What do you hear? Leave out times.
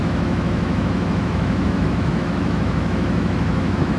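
KAI CC 201 diesel-electric locomotive running steadily as it comes slowly into the station: a low, steady engine hum under a dense rushing noise.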